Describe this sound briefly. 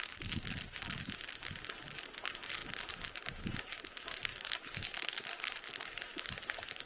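Footsteps crunching on a snow-covered path, with a constant fine crackle under the thuds of the steps.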